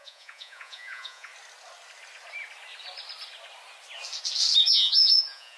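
Birds chirping and singing, faint and scattered, with a louder run of high chirps and trills about four to five seconds in.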